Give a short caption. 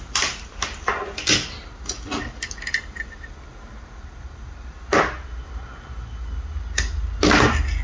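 Irregular sharp clicks and taps of hand tools and small parts being handled on a workbench.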